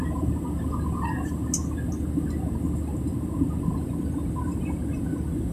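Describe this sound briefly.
Steady low rumble of a Boeing 737's cabin in flight: jet engine and airflow noise heard from inside at a window seat.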